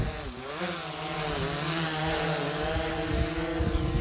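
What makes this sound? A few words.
drone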